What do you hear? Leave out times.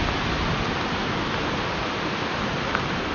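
River water rushing steadily below a dam, an even, unbroken rush of water noise.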